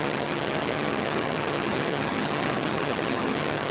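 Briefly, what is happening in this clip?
Waterfall cascading down a series of rock ledges: whitewater pouring and churning in a steady, full rush that does not change.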